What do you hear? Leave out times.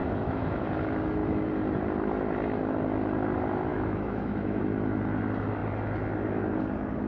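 Firefighting helicopter, flying with a water bucket slung on a long line, its rotor and turbine engine running with a steady hum.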